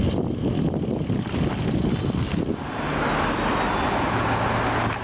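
Wind rumbling and buffeting on the microphone of a moving bicycle, with a car passing on the street from about halfway through: tyre hiss and a low engine hum that fade near the end.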